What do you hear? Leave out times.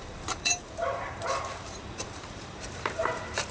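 Small flat metal hand tool scraping and digging into dry potting soil in a terracotta pot, loosening the topsoil. Irregular scrapes and sharp clinks, a few ringing briefly.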